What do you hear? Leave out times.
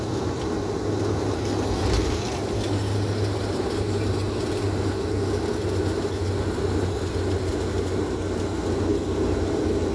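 Airliner cabin noise heard from a window seat as the plane rolls along the ground after landing: a steady low hum of the engines with airflow and rumble.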